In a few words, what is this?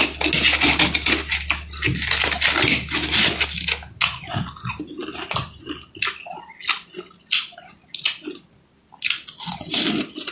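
chewing ice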